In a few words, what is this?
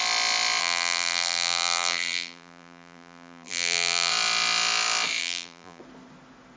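engraving tool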